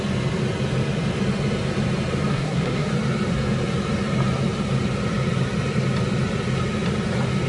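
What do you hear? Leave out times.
Steady low machine hum, with a few faint clicks of a wooden spoon against the pan as spaghetti is tossed.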